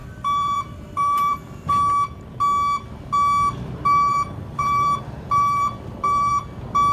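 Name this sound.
backup alarm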